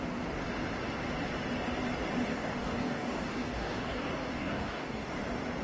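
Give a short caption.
Metronom double-deck passenger train pulling out through the station hall: a steady rumble of the coaches rolling on the rails.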